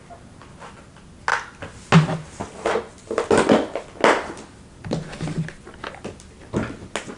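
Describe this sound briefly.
Hands sorting embroidery floss and bobbins.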